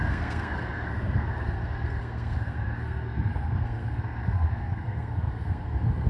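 Engine noise of an aircraft climbing away after takeoff: a steady high whine that slowly fades, under gusty wind rumble on the microphone.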